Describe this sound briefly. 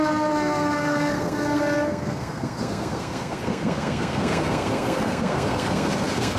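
A diesel-electric locomotive runs toward the listener with its engine humming.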